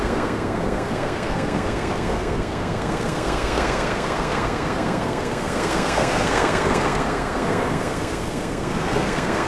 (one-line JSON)
{"title": "Cox's Bazar, Bangladesh - Ocean waves, Cox's bazar beach", "date": "2019-06-11 17:27:00", "description": "Cox's bazar is known for it's very long sea beach. This recording was made on a summer afternoon on the beach. There was no one around, it was totally empty. So you get to hear the Bay of Bengal without any interruption.", "latitude": "21.33", "longitude": "92.03", "timezone": "Asia/Dhaka"}